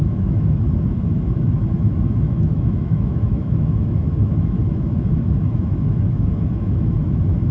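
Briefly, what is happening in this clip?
Steady rumble inside the cabin of a Boeing 737-800 in flight, from its CFM56-7B engines and the airflow over the fuselage, heard at a window seat behind the wing.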